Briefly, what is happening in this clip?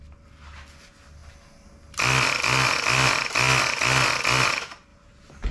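A battery-powered handheld tyre inflator running in short bursts, pumping a little air into a punctured bicycle inner tube.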